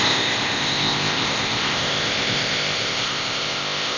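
Dyson Airwrap hair styler running with its curling barrel, blowing a steady rush of air with a faint high whine from its motor.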